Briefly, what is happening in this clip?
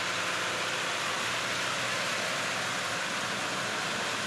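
A 105-horsepower rubber-tracked tractor working close by in a flooded rice paddy: its engine runs steadily under load while the track churns and splashes through wet mud. The sound starts suddenly a moment in and stays even.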